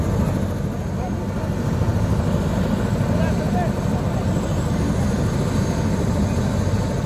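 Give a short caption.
Helicopter running on the ground with its rotor turning.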